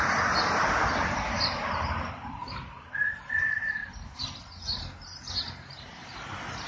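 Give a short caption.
Small birds chirping repeatedly.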